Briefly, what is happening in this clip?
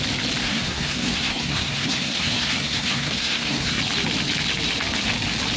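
Ground-level jet fountain: water jets shooting up out of the paving and splashing back onto the wet stones, a steady splashing hiss.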